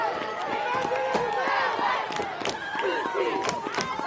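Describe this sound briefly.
Crowd of spectators and players in a stadium, many voices shouting and calling out at once in long drawn-out calls, overlapping into a steady hubbub.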